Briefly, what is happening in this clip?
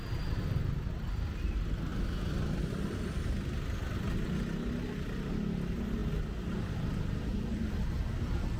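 Steady rumble of city street traffic, vehicle engines and tyres.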